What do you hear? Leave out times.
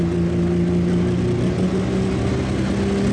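Super modified four-wheel-drive pulling truck's engine running flat out under load while pulling the sled.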